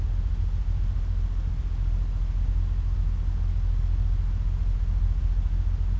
Ventilator vent I dont know how to describe this better ?